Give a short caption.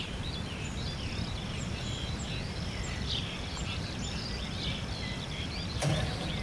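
Many small birds chirping and twittering over a low outdoor rumble.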